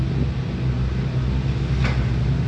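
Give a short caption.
Steady low drone of a mini amphibious excavator's diesel engine running at constant speed.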